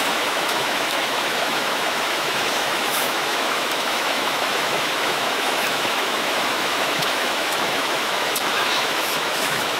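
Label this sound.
ambient noise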